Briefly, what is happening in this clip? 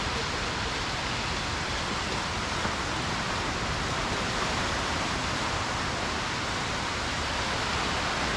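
Steady wash of sea surf on the beach, with wind rumbling on the microphone.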